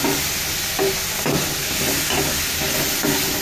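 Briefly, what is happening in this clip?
A steel slotted spoon stirs and tosses chopped bitter gourd, onion and tomato in a frying pan, clinking and scraping against the pan at irregular moments, over a steady frying sizzle.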